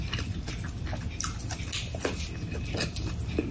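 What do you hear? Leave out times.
A person chewing food, faint, with scattered small wet clicks from the mouth.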